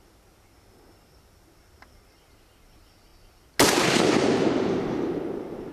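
A single rifle shot from an old WASR-10 AK-pattern rifle in 7.62×39mm, about four seconds in, with a long echo that fades away over the next two seconds.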